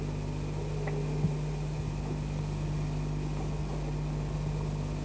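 A steady low hum over a background hiss, with a single faint click about a second in.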